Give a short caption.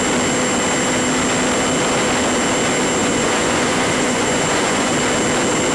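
Electric motor and pusher propeller of a Multiplex EasyStar RC plane, heard up close from a camera mounted on its belly.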